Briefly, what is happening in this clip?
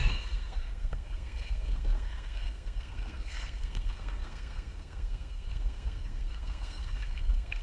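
Kayak paddle strokes.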